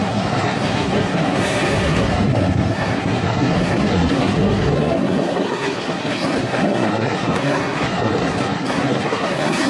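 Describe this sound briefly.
Freight cars (covered hoppers and tank cars) of a passing manifest freight train rolling by: a continuous rumble of steel wheels on the rails, heavier at times, with sharp knocks now and then as the wheels clack over the track.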